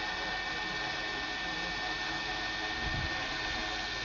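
Large five-bladed RC helicopter flying overhead: steady rotor and drive noise with a constant high whine.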